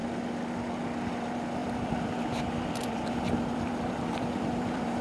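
Aircraft tow tractor running steadily as it tows an Airbus A380, a constant engine drone with a steady hum.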